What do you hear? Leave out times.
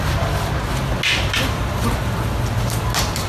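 Wooden krabi practice swords clacking together in sword sparring.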